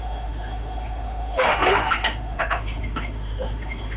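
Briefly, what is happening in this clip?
JCB 3DX backhoe loader working, a steady low diesel hum underneath.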